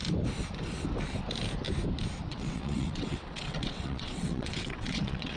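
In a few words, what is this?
spray can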